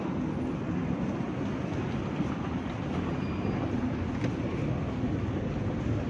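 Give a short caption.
Escalator running: a steady mechanical rumble from the moving steps and drive.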